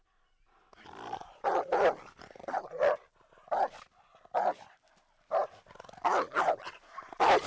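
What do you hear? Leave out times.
Rottweiler barking in repeated bouts, mixed with growling, with a few short pauses between bouts.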